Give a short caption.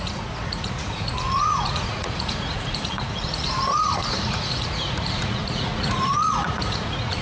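A bird calling over and over.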